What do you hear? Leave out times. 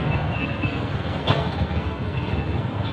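A steady low mechanical hum under a noisy background, like a motor running.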